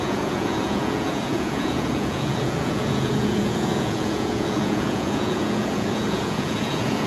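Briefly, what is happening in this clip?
Industrial water chiller running on test: a steady, loud mechanical drone with a constant low hum that does not change.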